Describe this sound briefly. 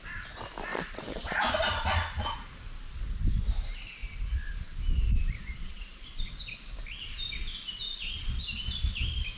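Free-ranging chickens calling.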